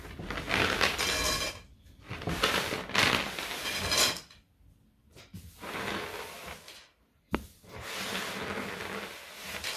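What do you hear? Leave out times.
Handfuls of gummy bears being scooped off a tabletop and dropped into a glass bowl.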